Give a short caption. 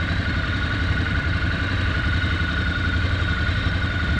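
Engine of an off-road vehicle running steadily at low speed on a dirt trail.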